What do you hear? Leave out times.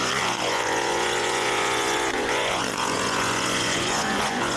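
Two-stroke mobilete moped engine revving up and dropping back over and over under way.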